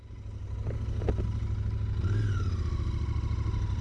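Royal Enfield Continental GT 650's parallel-twin engine pulling away from a standstill, its sound building over the first second and rising again about halfway through as it accelerates. Two light clicks come about a second in.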